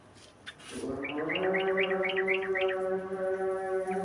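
A domestic pigeon calling, starting about a second in: one long steady note with quick chirps repeating over it about five times a second.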